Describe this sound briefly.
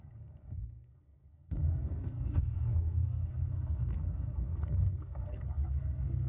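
Water and bubbles heard through a submerged camera.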